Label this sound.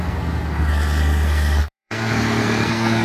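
truck engine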